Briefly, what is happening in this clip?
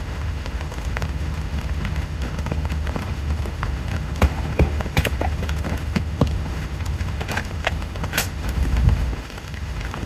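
Firewood being split by hand with a wooden baton.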